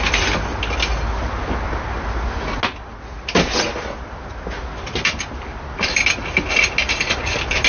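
Fabric storage cover of a wall-mounted folding clothes airer rustling as it is handled and fastened shut. A couple of sharp clicks come a little under a second apart, about three seconds in, as its press studs are snapped closed.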